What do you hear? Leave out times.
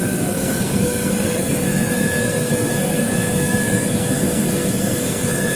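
Running chiller air-conditioning unit: a steady machine whir with several steady whining tones over it.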